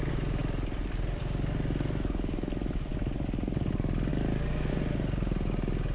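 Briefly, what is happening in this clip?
KTM 390 Adventure's single-cylinder engine running at low speed on a dirt track. The revs rise and fall several times with the throttle.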